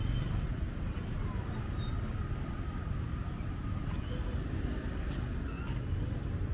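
Busy street-market ambience: a steady low rumble of passing traffic and motorbikes under background chatter from vendors and shoppers.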